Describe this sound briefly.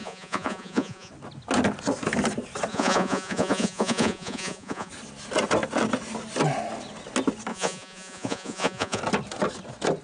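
A hard plastic cowl cover being worked back into place by hand under the windscreen: irregular clicks, knocks and scraping of plastic on plastic.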